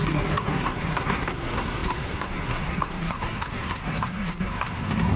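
A carriage horse's shod hooves clip-clopping on asphalt at a steady pace, about three hoof strikes a second, as it pulls a kalesa through traffic.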